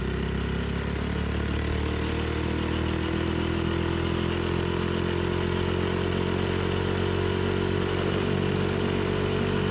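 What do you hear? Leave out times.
Honda Monkey minibike's small single-cylinder four-stroke engine running under way, its valves freshly adjusted.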